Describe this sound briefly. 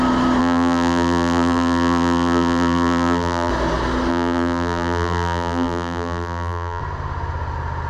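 Wood-Mizer LT40 portable bandsaw mill running under load, its band blade cutting through a log as the saw head travels along it. The machine's note is steady, changing in tone a few times.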